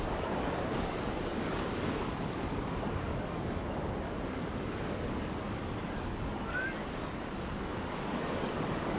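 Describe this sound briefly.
Small surf waves washing and breaking on a sandy beach at the water's edge, with wind buffeting the microphone.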